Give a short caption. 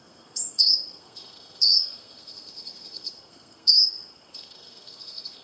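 Small songbirds chirping and calling.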